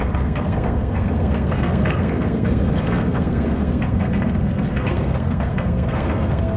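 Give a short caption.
Farm tractor engine running steadily as it tows a grain wagon.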